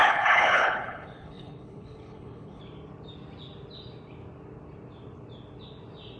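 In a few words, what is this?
rooster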